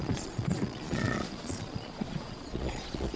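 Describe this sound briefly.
Bison herd on the move.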